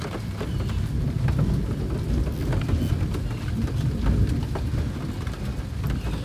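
Wind buffeting the microphone in a low, uneven rumble, with scattered light clicks and taps of a small wrench working the battery terminal.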